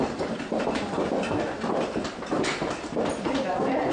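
Footsteps of several people walking on a hard corridor floor, with sharp shoe clicks about twice a second in an uneven rhythm, under indistinct conversation.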